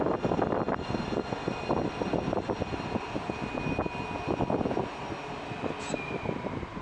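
Alstom Citadis 402 low-floor tram rolling slowly past, its electric traction drive giving a steady high whine that dips slightly in pitch near the end, over the rattle and rumble of its wheels on the rails.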